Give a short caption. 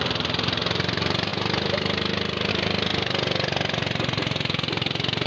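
Engine-driven rice thresher running steadily.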